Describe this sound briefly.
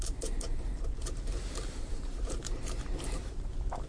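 Light, irregular clicks and rattles of small metal parts: crimped ring terminals on red cables being fitted together on a terminal stud, and a nut being started on it by hand.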